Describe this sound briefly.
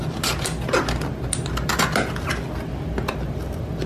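A mail package being opened by hand.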